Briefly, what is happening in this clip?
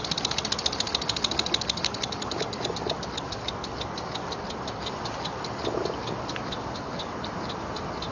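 Chiltern model horizontal mill steam engine running on just a crack of steam while still warming up.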